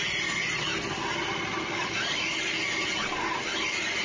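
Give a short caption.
Steel hedge-shear blade being ground against a large spinning sharpening wheel.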